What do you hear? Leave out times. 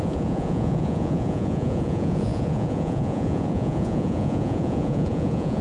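Steady roar of an Airbus A321's engines and rushing air, heard inside the cabin at a window seat during the approach with flaps extended.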